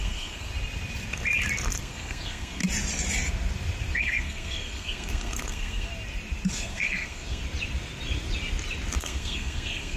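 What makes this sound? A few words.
bird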